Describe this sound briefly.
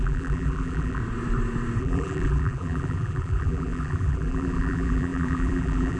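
Snowmobile engine and track running at steady cruising speed on a groomed trail. The engine note holds level, with three brief throttle changes.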